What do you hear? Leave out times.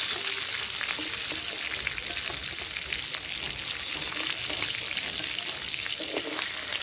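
Turmeric-marinated chicken pieces sizzling steadily in hot oil in a metal wok. A metal spatula stirs and scrapes them, with a few sharp clicks against the pan.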